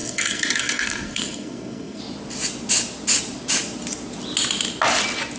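Aerosol spray paint can sprayed in a series of short hissing bursts, four in quick succession midway, with a few light clicks near the start.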